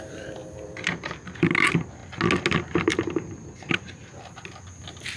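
Plastic bucket with a thin wire handle being grabbed and handled on concrete: a cluster of clinks, knocks and scrapes, loudest about one and a half seconds in.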